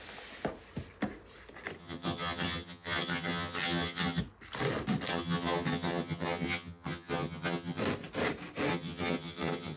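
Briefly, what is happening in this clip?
A cardboard shipping box being opened by hand, with packing tape torn and flaps pulled back. It makes a dense run of irregular scraping, rubbing and tearing sounds with quick clicks and knocks of cardboard.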